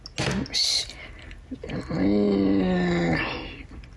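A woman humming a long, steady-pitched "mm" for about a second and a half, after a sharp click about half a second in and a brief rustle.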